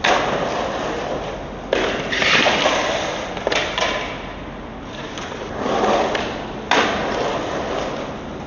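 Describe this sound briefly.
Skateboard urethane wheels rolling and carving on a concrete bowl, the rolling swelling and fading, broken by about a dozen sharp clacks and knocks as the trucks and board hit the coping and land on the concrete.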